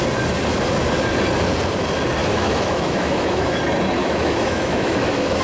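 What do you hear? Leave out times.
Empty ethanol tank cars of a long freight train rolling past close by: a loud, steady rumble of steel wheels on rail.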